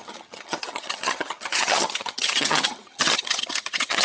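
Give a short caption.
A cardboard blind box being opened and the shiny foil blind bag inside crinkled and torn open by hand, a dense run of crackles.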